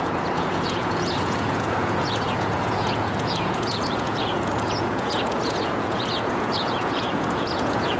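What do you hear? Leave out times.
Small wild birds chirping, many short high calls repeated over a steady outdoor background rush.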